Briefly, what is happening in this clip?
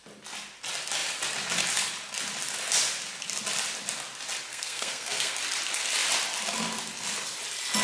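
Plastic Kokomi instant-noodle packets crinkling and tearing open by hand, with seasoning sachets ripped open over the bowls. A dense crackle of rustling.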